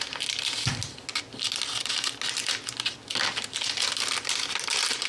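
Thin clear plastic sleeve crinkling and crackling in irregular bursts as it is handled and opened to take out a card, with one soft low thump about a second in.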